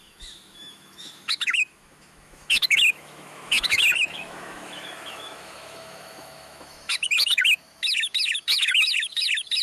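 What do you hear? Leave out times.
Sooty-headed bulbul (kutilang) calling: repeated bursts of quick, bright chirping notes with short pauses between, the kind of call sought as a lure call by bird trappers.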